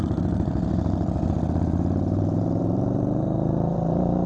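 Harley-Davidson Low Rider S V-twin engine pulling away from a stop, its pitch climbing steadily as it accelerates through the gear.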